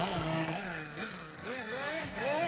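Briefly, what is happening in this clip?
Radio-controlled buggy's motor revving up and down with the throttle in quick swings.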